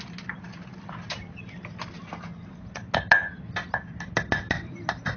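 Small hammer tapping metal on metal to seat a ring into a brake disc's hub. A few scattered clinks come first, then from about three seconds in a quick run of sharp ringing taps, about four a second.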